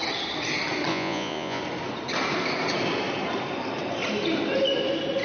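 Badminton hall ambience: rackets hitting shuttlecocks with sharp cracks, the loudest about two seconds in, shoes squeaking on the wooden court floor, and scattered voices, all echoing in the large hall.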